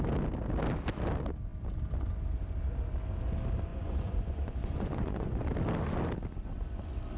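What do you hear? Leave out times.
Aeros 2 microlight aircraft's engine and propeller running steadily in flight.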